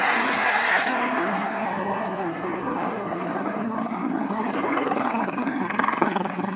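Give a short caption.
A military helicopter flying low, with a steady rotor and engine rumble and a thin high whine.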